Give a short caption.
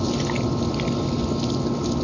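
Water from a garden hose spraying and splashing over a dog's wet coat and into a plastic tub.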